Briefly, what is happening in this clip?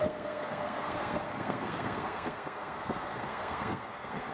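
Multi-tone horn of a WAP-7 electric locomotive.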